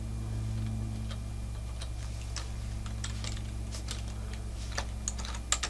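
Keystrokes on a computer keyboard: scattered single clicks, coming quicker near the end, over a steady low electrical hum.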